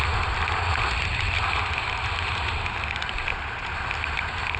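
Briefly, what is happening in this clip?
Steady rush of water and wind from a kiteboard skimming choppy water, heard through an action camera's waterproof housing, with many small ticks throughout.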